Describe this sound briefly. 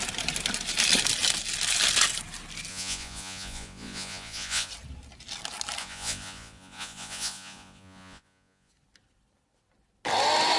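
Fresh spinach leaves being handled and packed into a plastic mini chopper bowl: rustling and crinkling.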